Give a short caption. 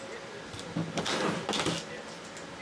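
A few sharp clicks and taps.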